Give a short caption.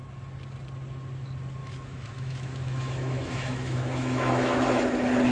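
Airbus C-295MW military transport's two Pratt & Whitney PW127G turboprop engines at takeoff power during the takeoff roll, liftoff and climb-out.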